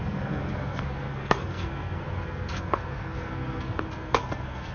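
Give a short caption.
Tennis rally.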